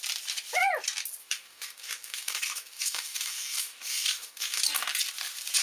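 Bubble-wrap and plastic packaging crinkling and rustling as it is handled and pulled off a long rail, with crackly irregular rustles throughout. About half a second in, a short voice-like sound rises and falls in pitch.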